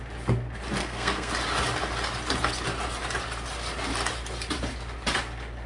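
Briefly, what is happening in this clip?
Crumpled brown kraft packing paper rustling and crinkling as it is pulled out of a cardboard box.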